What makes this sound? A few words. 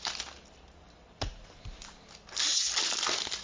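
card pack wrapper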